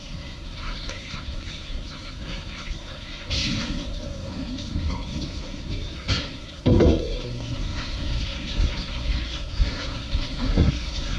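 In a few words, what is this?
faucet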